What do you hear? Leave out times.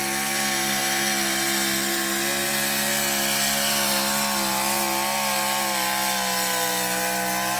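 A pulling tractor's engine working hard as it drags a weight-transfer sled.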